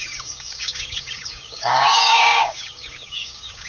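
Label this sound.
budgerigar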